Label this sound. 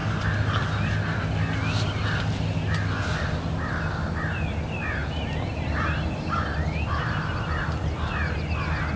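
crow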